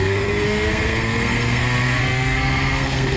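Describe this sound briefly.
Comer C50 50 cc single-cylinder two-stroke kart engine running hard, heard from on board.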